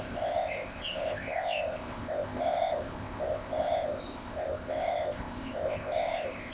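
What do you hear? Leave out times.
Birds calling: scattered high chirps throughout.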